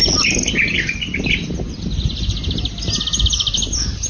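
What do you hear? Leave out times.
Small birds chirping and trilling in repeated bursts.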